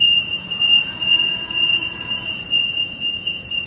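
Millennium train's door-closing warning: a steady high-pitched tone sounding while the doors slide shut.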